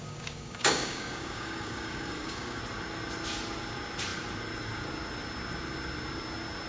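Mark 1848 hydraulic surface grinder running with a steady mechanical hum. A sharp click of a control-panel switch comes about a second in, followed by a thin, steady high whine, with two fainter clicks a few seconds later.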